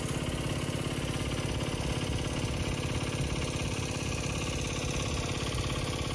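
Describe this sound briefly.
An engine running steadily at an unchanging speed, with an even pulsing hum.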